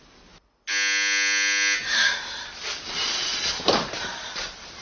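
Electric doorbell buzzer sounding once, a steady buzz of about a second that starts and stops abruptly.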